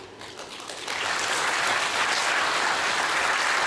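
Audience applauding in a theatre hall: a few scattered claps that swell about a second in into full, steady applause.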